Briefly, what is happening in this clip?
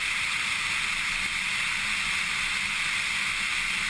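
Corvette Z06 at speed on a race track: a steady, loud rush of wind and road noise with the V8 engine underneath, its pitch faintly rising a few times as it pulls out of corners.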